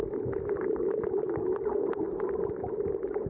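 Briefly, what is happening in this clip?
Muffled underwater noise picked up by a submerged camera over a reef: a steady low wash of water with many small crackling clicks throughout.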